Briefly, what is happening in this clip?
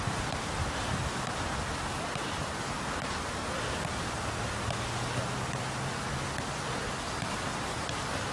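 A football being juggled.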